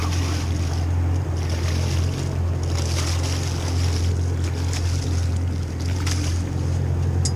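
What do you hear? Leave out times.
Yamaha 190 FSH jet boat's engine idling with a steady low hum.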